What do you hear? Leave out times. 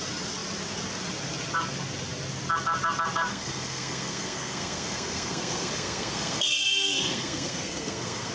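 A convoy of 4x4 off-road vehicles driving past on a gravel road, engines running steadily.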